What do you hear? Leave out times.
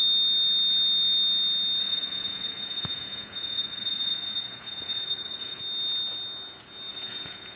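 Buzzer of a homemade rain detector alarm sounding one continuous, steady high-pitched tone, the alarm signal that water has reached its sensor.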